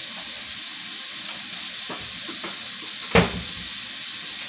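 Kitchen tap running into a metal pot of kale leaves in the sink, a steady splashing hiss. One sharp knock comes a little over three seconds in.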